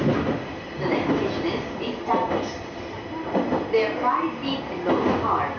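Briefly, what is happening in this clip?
Commuter train running along the track, heard from inside the driver's cab, with a recorded on-board passenger announcement playing over the running noise.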